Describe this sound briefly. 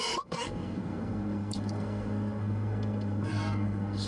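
A man coughing from the heat of extremely hot Blazin chicken wings.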